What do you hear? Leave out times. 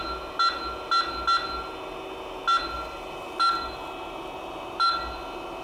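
Creality CP-01 touchscreen beeping at each tap on its move arrows: about a dozen short, high-pitched beeps at uneven intervals, over a steady hum.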